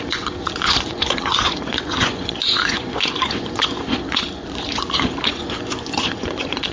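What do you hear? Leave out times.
Biting and chewing into crispy fried chicken drumsticks, with many sharp, irregular crunches of the breaded skin. A faint steady hum runs underneath.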